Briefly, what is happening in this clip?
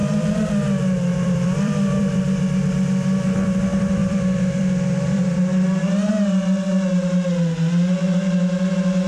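FPV drone's brushless motors and propellers buzzing at a steady high pitch, with a few brief dips and wobbles in pitch as the throttle is eased and reapplied.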